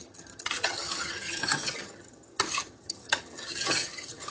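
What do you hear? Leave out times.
Slotted metal spoon stirring thick meat sauce in a stainless steel pan, scraping and clinking against the pan.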